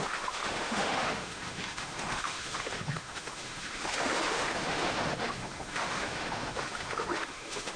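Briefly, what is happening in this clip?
African elephants wallowing in a mud hole: wet mud and water splashing and sloshing irregularly, in uneven bouts with quieter gaps between them.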